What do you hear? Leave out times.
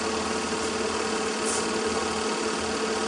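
A machine running with a steady hum and whir, unchanging in pitch and level throughout.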